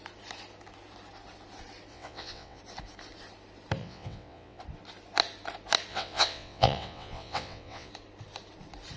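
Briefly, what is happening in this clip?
Hard plastic toy vehicles clicking and knocking as they are handled and turned over.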